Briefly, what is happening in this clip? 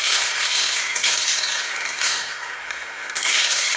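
A handful of small plastic balls clattering and rolling through a plastic marble run's tubes, tracks and bowls, a dense continuous rattle of many clicks.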